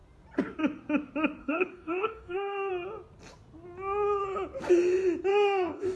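A woman crying aloud: a run of short, quick sobs about half a second in, then long drawn-out wails broken by sharp gasping breaths.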